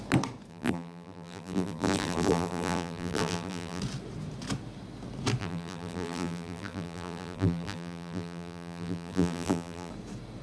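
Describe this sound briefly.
Plastic ID card being pushed into a slot of a polyester card holder, with scattered short clicks, taps and rustles as fingers handle the card and holder.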